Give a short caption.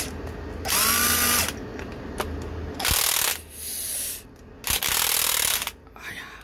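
National 12 V cordless impact driver run in several short trigger bursts on a freshly rebuilt battery pack. Each early burst spins up with a rising whine. The later bursts are louder and rougher.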